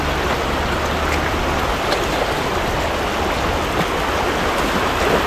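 River water running steadily over a shallow stream bed.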